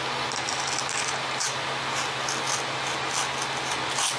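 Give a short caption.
A small piece of foam being trimmed and handled by hand: scattered light clicks and short scratchy cuts.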